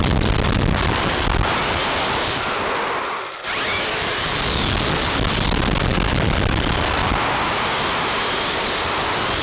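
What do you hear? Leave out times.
Onboard sound of a Kyosho Inferno GT RC car with a Novak brushless motor driving on asphalt: a loud, overloaded rush of wind, tyre and drivetrain noise, with faint motor whines rising and falling as the throttle changes.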